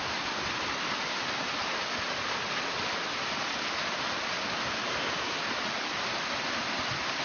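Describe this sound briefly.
Small waterfall: a narrow ribbon of water falling down a mossy bank and splashing onto the rocks below, a steady hiss.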